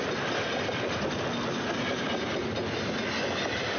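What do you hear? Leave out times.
Double-stack intermodal container cars of a long freight train rolling past close by: a loud, steady rumble and rattle of steel wheels on the rails, with a few faint knocks.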